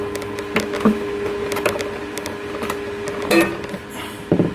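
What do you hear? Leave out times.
Chime rods of a Sessions chiming clock ringing on and slowly dying away after being struck.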